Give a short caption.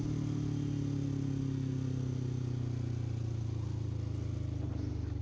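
Quad bike (ATV) engine running under way.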